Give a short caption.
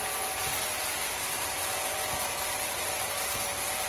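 Sawmill machinery cutting timber.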